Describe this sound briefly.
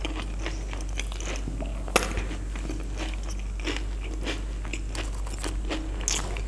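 Close-miked biting and chewing of crisp fried Indian street snacks, with many sharp crunches, over a steady low hum.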